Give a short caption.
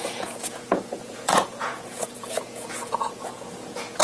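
Clinks and knocks of metal tin cans and spoons being handled on a table.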